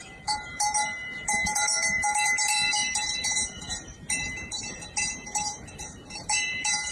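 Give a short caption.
Livestock bells clanking and ringing steadily on a grazing flock of Valais Blacknose sheep.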